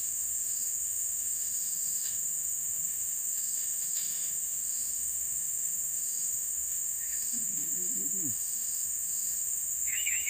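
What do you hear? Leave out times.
Steady insect chorus.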